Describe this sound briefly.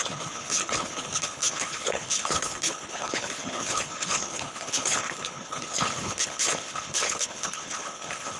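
Night forest ambience.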